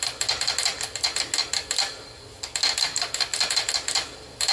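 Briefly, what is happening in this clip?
Pet rat licking at the metal spout of a cage water bottle while drinking: fast, even clicking of the tongue on the sipper tube. It runs in long bouts broken by a few brief pauses.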